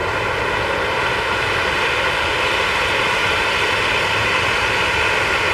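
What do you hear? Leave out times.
Black Cat Summer Rain firework fountain, a small angled fan fountain, spraying with a steady loud hiss.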